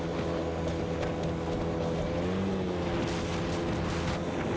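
ATV engine running steadily under way at speed, its note rising briefly about halfway through, with wind noise on the microphone.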